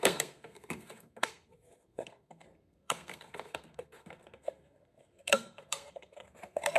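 A knife cutting through a plastic drink bottle: irregular clicks, scrapes and crackles of the plastic, with a pause about one and a half seconds in and a denser run of cuts near the end.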